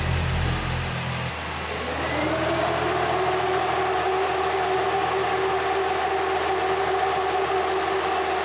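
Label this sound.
radiator fan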